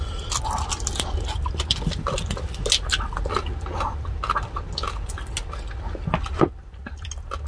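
Close-up chewing and biting into crispy deep-fried pork knuckle (lechon pata): a run of short crackling crunches and clicks, with one sharp, loud crack about two-thirds of the way in.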